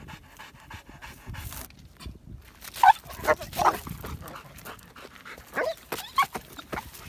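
Rottweiler panting quickly, then from about two and a half seconds in letting out a series of short, high-pitched yelps while straining on its chain.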